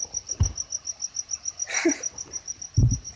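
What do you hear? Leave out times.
A cricket chirping.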